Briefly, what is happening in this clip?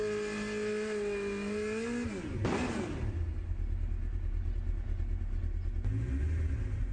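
Sports motorcycle engine revving with its rear wheel spinning in soft dirt. The revs are held high.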